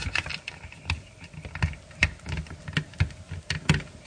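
Irregular small clicks and taps of plastic and die-cast toy parts being handled and pressed together as a transforming robot figure's camper-shell section is pegged into the back of its pickup-truck body.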